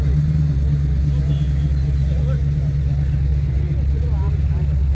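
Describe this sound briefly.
Ford Fairlane convertible's engine running steadily at idle, a deep even hum.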